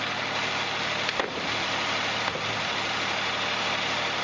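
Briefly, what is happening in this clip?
Wood-Mizer LT40 sawmill's diesel engine running steadily under load as its band blade saws through a log.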